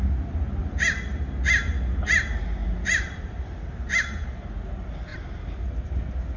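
A bird calling five times in quick succession, from about a second in to about four seconds in, over a steady low rumble.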